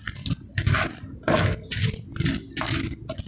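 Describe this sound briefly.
Grated soap shreds soaked in a dark liquid being mixed and kneaded by a gloved hand in a plastic bowl: a run of short, irregular wet strokes.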